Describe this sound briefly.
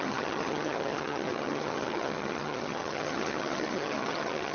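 Shallow rocky mountain stream rushing and tumbling over stones in riffles, a steady even wash of water.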